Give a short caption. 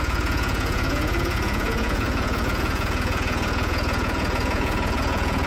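New Holland 3630 tractor's three-cylinder diesel engine running steadily with a deep, even hum, heard from the driver's seat.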